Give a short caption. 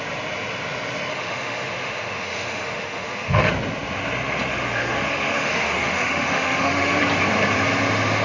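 Diesel engines of a grapple excavator and a logging truck running, with scattered sharp knocks of logs being handled.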